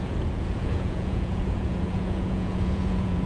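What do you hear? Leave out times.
Water pouring over a dam spillway, rushing and churning steadily.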